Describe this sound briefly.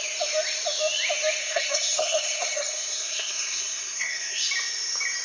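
Several birds calling over a steady high-pitched insect drone.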